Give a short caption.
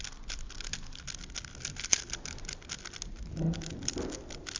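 A plastic 3x3 speedcube being turned fast during the blindfolded execution of a solve, a dense run of rapid clicking layer turns.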